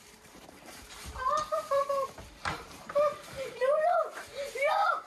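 A child's high-pitched voice making several short sounds without clear words, with a single sharp click about two and a half seconds in.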